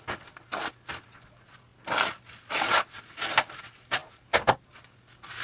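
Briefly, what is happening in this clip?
Plastic highlighting cap crinkling and hair rustling as strands are pulled through the cap's holes.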